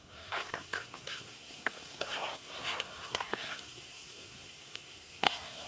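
Mashed potato being scraped and knocked out of a metal camping mug onto a metal plate: a run of soft scrapes and clicks, then a sharper click near the end. A steady hiss of the campfire, with a steak grilling over it, runs behind.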